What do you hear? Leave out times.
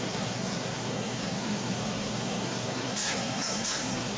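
An ABB industrial robot's gripper releasing and catching a bouncing ball.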